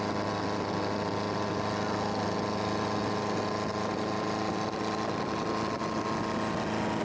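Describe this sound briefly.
An engine running steadily at constant speed: a droning hum with a broad rushing noise over it.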